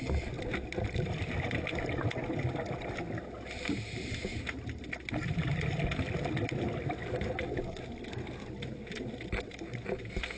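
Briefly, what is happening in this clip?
A scuba diver breathing underwater, heard through the GoPro housing.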